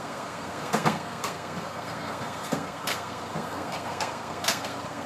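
Scattered light knocks and clicks of makeup containers being handled and set down, with a loud double knock about a second in.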